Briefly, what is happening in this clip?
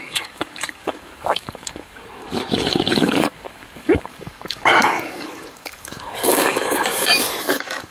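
Close-up mouth sounds of eating: chewing with small wet clicks and smacks.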